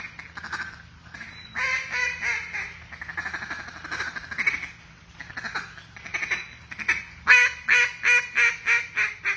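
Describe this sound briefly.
Duck call blown in contest-style calling, mimicking a mallard hen: strings of short quacks.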